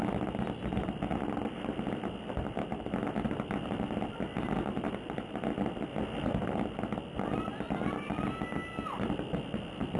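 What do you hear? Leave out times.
A fireworks display: many aerial shells bursting in a rapid, overlapping string of bangs and crackles.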